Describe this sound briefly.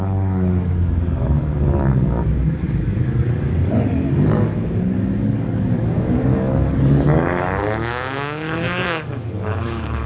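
Cars driving past one after another, their engines accelerating.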